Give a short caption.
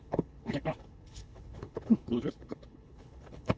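Scattered clicks and knocks of hand tools and metal hardware while the bolts holding an electric motor to a belt grinder's frame are tightened, with a few brief mutters in between.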